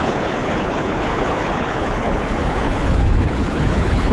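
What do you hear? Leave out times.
Ocean surf washing steadily onto a sandy beach.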